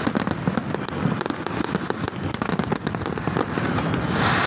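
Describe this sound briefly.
Large aerial fireworks display: a dense, continuous barrage of shell bursts and crackle with no let-up, and a few brief swells of brighter crackling.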